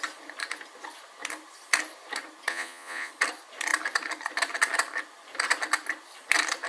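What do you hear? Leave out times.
Wilesco D16 toy steam engine started by a flick of the flywheel, its exhaust beats coming as separate knocks that quicken.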